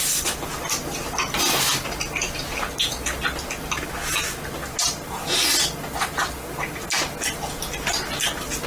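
Close-miked mouth sounds of eating soft ice cream and chewy rice-cake ice cream: wet smacking, sucking and chewing, with longer slurps about one and a half and five and a half seconds in and a few sharp clicks between.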